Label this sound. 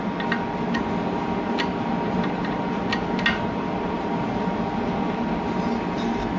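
lathe duplicator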